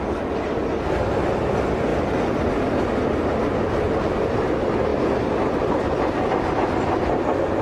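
Freight train cars rolling past: a steady noise of steel wheels on rail, with some clacking over the rail joints.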